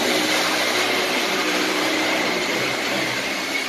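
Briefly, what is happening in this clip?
A low hum.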